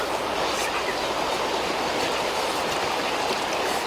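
Fast-flowing river rushing steadily over rapids, a constant even wash of water noise.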